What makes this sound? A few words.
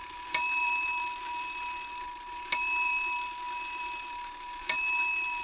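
bell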